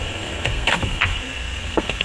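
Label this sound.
rifle shot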